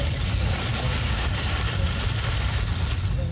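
Steady outdoor background noise: a low rumble under a constant high hiss. Near the end there is a sharp click, then a short high call falling in pitch.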